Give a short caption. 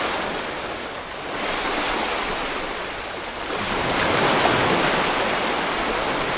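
Ocean surf.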